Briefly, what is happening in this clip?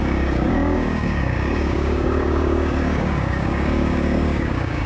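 Suzuki motocross bike engine running hard while being ridden.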